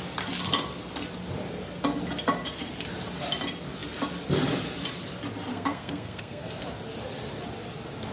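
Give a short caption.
Oil sizzling faintly in a paddu pan as the cooked paddu are lifted out of its cups, with scattered light clicks and scrapes of a utensil against the pan.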